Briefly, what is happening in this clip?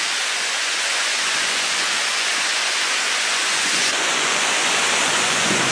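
Cascade waterfall pouring over stepped rock ledges close to the microphone: a steady, loud rush of water.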